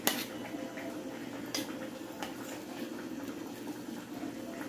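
Metal spoon stirring manioc flour into broth in a glass bowl: a faint wet, mushy stirring with a few light clicks of the spoon against the bowl, two near the start and one about one and a half seconds in. A steady low hum runs underneath.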